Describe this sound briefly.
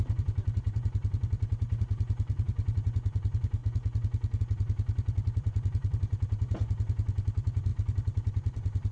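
Engine of the vehicle hitched to the trailer idling steadily with a fast, even pulse. A few knocks sound as old tires are tossed into the wooden trailer bed.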